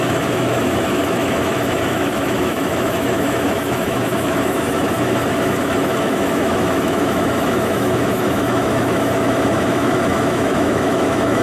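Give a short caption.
Big Monarch engine lathe running steadily while its tool turns a taper on an 8620 steel shaft: a continuous machine drone with a steady whine over it.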